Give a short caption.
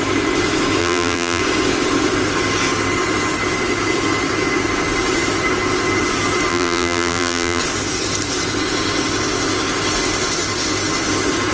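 Wood lathe running steadily with 320-grit sandpaper held against the spinning yew vase: a continuous, even sanding hiss over the steady tone of the lathe.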